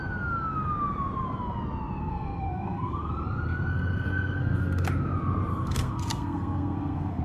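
Siren wailing in a slow rise and fall of pitch, about one cycle every five seconds, over a low steady rumble. A few short sharp clicks come a little past halfway.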